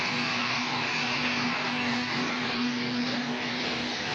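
Steady running noise of a rolling road with a car on it: a constant hum under an even rush of air, holding one pitch with no revving. A brief handling knock on the phone about two and a half seconds in.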